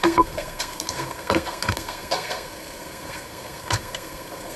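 Computer mouse and keyboard clicking in irregular short clicks: several in the first two seconds, then a pause and a couple more about four seconds in.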